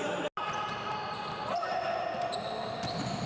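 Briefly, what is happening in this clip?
Live sound of a futsal game on a hardwood court in a large, echoing hall: the ball being kicked and bouncing, with players calling out.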